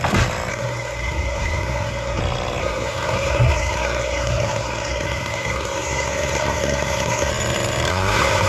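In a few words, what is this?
chainsaw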